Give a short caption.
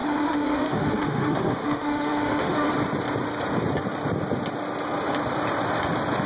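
A 1946 Farmall A's four-cylinder engine running steadily under belt load, driving a 1916 Williams gristmill with 30-inch stones, with a steady hum over the engine.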